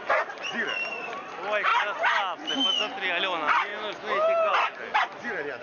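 Crowd voices shouting and calling over one another, with a dog heard among them.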